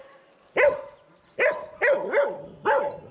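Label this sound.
dog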